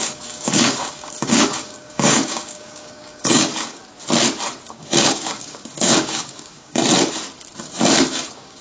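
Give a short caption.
Kitchen knife chopping cabbage on a cutting board.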